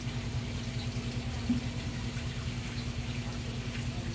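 Water running steadily over a low, continuous hum, with a single soft knock a little under one and a half seconds in.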